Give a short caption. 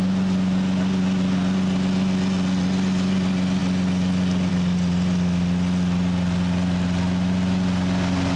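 Lamborghini Aventador SVJ's V12 engine running steadily at low revs.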